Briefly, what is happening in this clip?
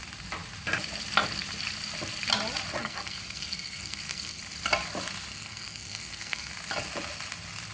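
Squid rings sizzling in an aluminium wok while a metal spatula stirs them, with many sharp scrapes and taps of metal on the pan over a steady frying hiss. This is a short first sauté to draw the dirt out of the squid.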